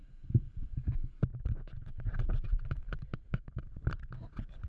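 Dense, irregular crackling and knocking close on the camera's microphone, over a low rumble; it thickens about one and a half seconds in.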